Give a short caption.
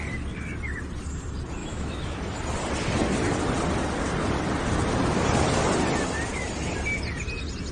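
Background nature ambience.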